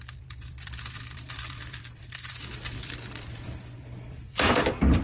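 Everything bagel seasoning shaken from its container and sprinkled over a baking sheet of pigs in a blanket: a faint, crackly patter of fine grains. Near the end come two loud, sharp knocks about half a second apart.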